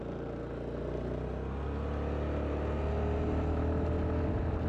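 Honda Activa 5G's 110cc air-cooled four-stroke single-cylinder engine pulling the scooter away from low speed, its note rising and growing louder over the first few seconds, then holding steady.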